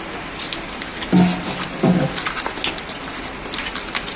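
Raw crab pieces going into a bowl of wet spiced flour batter and being mixed in by hand: two soft thuds about a second and a half and two seconds in, then a run of light clicks and squelches as the shells knock against each other in the batter.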